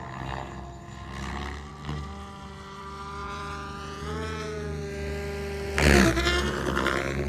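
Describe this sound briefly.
Electric SAB Goblin Black Thunder Sport 700 RC helicopter flying, with its brushless motor and rotors, tail rotor fitted with 115 mm blades, giving a steady whine.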